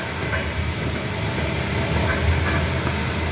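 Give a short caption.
Steady mechanical drone of running machinery or a fan.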